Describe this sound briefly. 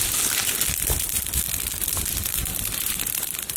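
Small fire of dry leaves and twigs crackling, with a dense, irregular run of sharp snaps.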